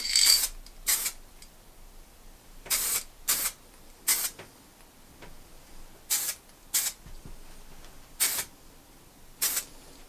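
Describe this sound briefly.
Aerosol spray-paint can hissing in short bursts.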